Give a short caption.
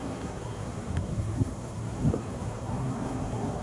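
Wind buffeting the microphone.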